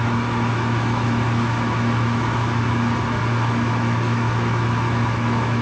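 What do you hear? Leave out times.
Supermarket refrigeration compressor rack running in its machine room: a loud, steady mechanical hum with a strong low drone.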